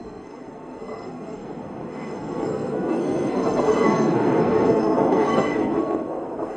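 Akechi Railway single-car diesel railcar passing over a level crossing close by: the rumble of engine and wheels on the rails builds, is loudest about three and a half to five and a half seconds in, then fades quickly as the car moves away.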